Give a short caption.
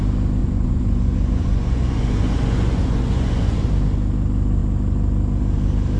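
A motor vehicle's engine running while driving.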